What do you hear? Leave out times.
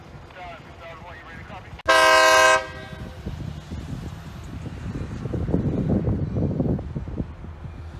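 Florida East Coast Railroad diesel locomotive sounding its horn for a grade crossing in the long, long, short, long pattern. Under the blasts the diesel's low rumble grows steadily louder as the train approaches.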